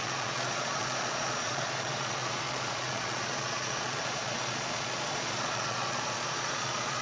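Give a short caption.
Electric heat gun running steadily, a constant whirring blow of hot air used to pop air bubbles in a wet coat of white acrylic pouring paint.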